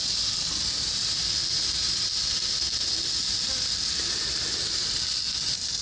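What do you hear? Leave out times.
Entrecote steak sizzling steadily on a hot cast-iron griddle plate, a continuous hiss with a few small crackles here and there.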